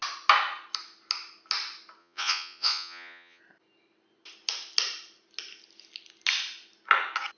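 Hard kitchen items clinking and clacking as they are handled and set down: about a dozen sharp strikes in two quick clusters with a short pause between them.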